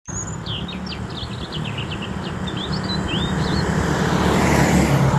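Small motorcycle engine running as it approaches, growing steadily louder, with a bird chirping rapidly over it during the first few seconds.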